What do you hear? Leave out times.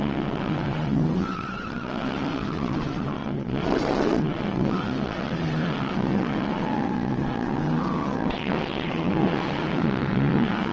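Car engine revving hard and changing pitch as the car races along, with tyres squealing at times.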